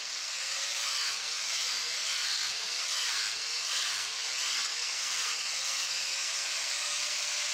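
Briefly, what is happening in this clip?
Angle grinder with an abrasive disc grinding a wooden spoon blank to shape.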